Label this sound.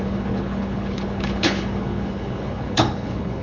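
coin acceptor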